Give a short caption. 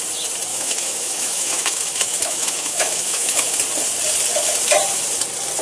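Thin slices of pork searing on the infrared Sizzle Zone burner of a Napoleon gas grill, sizzling steadily with scattered crackles and pops.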